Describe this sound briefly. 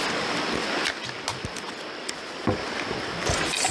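Steady rushing of river water.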